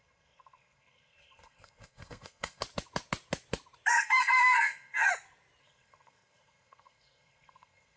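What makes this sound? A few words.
junglefowl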